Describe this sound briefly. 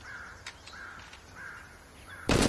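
A burst of fully automatic fire from an AR-10 rifle.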